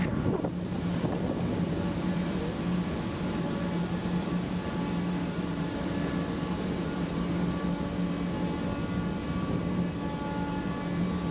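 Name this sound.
ship horn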